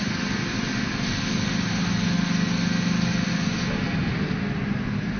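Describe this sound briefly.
Hydraulic die forging hammer and workshop machinery: a steady hum with three long bursts of hissing and a few sharp knocks.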